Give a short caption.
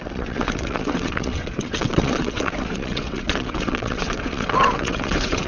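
Mountain bike riding down a narrow dirt-and-stone singletrack.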